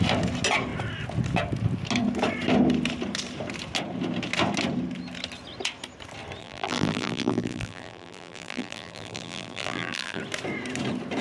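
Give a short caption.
Irregular knocks, taps and clatter of sheet metal being handled, clamped and fitted against a garden cart's metal tub, with hand tools set down and picked up.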